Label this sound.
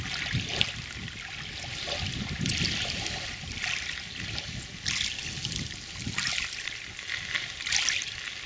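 engine, water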